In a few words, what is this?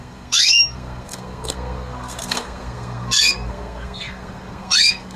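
canary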